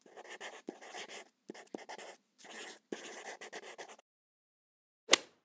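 Pen scribbling on paper in a run of quick strokes, stopping about four seconds in, followed about a second later by a single sharp click.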